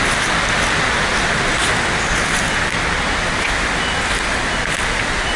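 Small stream babbling steadily, with a few light clicks in the second half.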